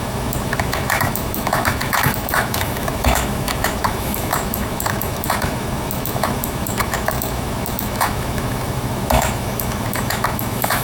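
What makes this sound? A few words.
computer keyboard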